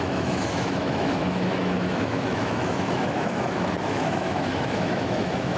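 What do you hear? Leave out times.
A freight train's autorack and tank cars rolling past at speed, a steady rumble and clatter of steel wheels on the rails.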